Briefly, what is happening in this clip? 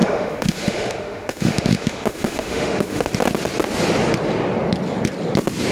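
Aerial fireworks from firework batteries firing in rapid succession.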